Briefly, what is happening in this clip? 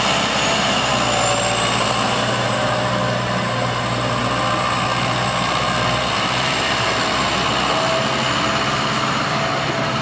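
Ford 7000 tractor's four-cylinder Ford diesel engine running steadily at low engine speed while the tractor is driven slowly, with only slight changes in engine pitch.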